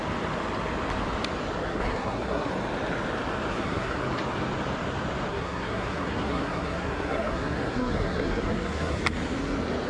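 Steady rushing noise of wind and water at a fishing pond, with paddlewheel aerators splashing in the distance. A faint click about one and a half seconds in and a sharper, louder click near the end.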